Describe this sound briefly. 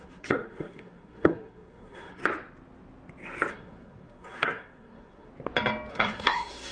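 Knife slicing vegetables on a wooden cutting board.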